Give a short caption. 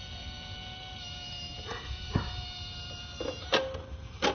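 SKLZ Catapult ball launcher and its plastic balls.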